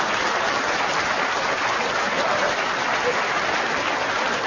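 Theatre audience applauding steadily in response to a joke.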